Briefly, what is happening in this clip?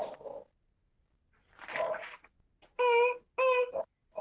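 A young child's voice in short sung or chanted notes that no speech recogniser takes for words.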